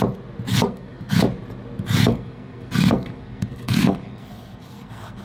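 Global chef's knife slicing an onion on a cutting board: six slow, steady strokes, each a crisp cut ending in a knock on the board. One lighter knock follows near the end.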